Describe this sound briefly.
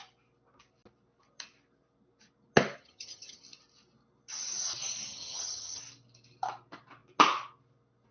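Kitchen clatter: a string of knocks and clinks as things are handled and set down.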